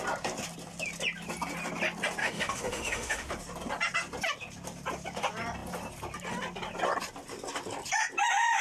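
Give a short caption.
A flock of chickens clucking.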